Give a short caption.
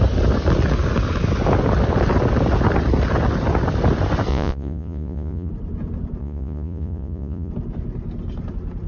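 Strong wind buffeting the microphone on the open deck of a sailing catamaran in a storm.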